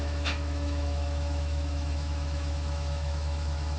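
Heavy diesel engine running steadily with a deep, even hum, as of the crane truck working its hydraulics to hold the wrecked truck. A brief swish about half a second in.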